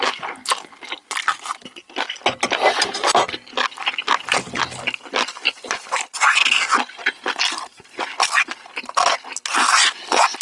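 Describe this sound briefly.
Close-miked mouth sounds of someone eating braised seafood: a dense, uneven run of short wet clicks and smacks of chewing and biting.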